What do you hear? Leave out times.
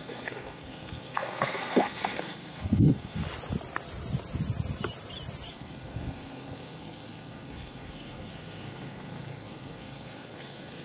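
Steady high-pitched chorus of insects droning throughout.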